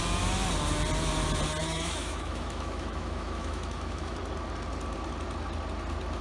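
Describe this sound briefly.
Chainsaw cutting through a tree trunk, its pitch rising and falling again and again as the throttle opens and the chain bites into the wood.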